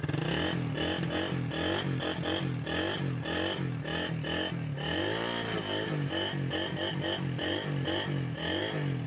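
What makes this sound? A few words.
motorcycle exhaust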